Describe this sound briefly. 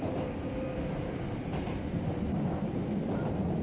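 Ex-Hankyu electric train running, heard from inside the car: traction motors whine with a slowly rising pitch over the wheel rumble and clicks of rail joints.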